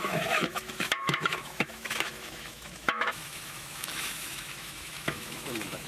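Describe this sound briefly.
A long ladle scraping and knocking against a large metal cooking pot as thick chicken masala is stirred, over the steady sizzle of the curry cooking down.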